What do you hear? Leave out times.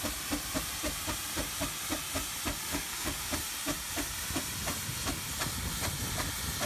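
Steam traction engine working under load as it tows a heavy ballast tractor, its exhaust beating regularly over a steady hiss of steam.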